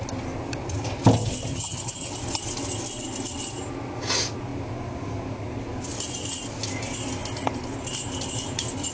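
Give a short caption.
Light clinking and jingling, with a few sharp clicks.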